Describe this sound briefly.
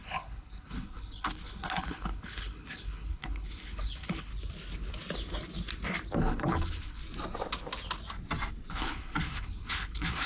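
A metal tin of G4 sealer handled and poured into a paper cup: a string of small clicks and knocks.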